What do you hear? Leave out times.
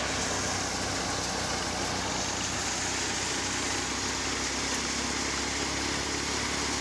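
Tractor-powered thresher running steadily while threshing mustard: a loud, unbroken machine noise over the tractor engine running under load.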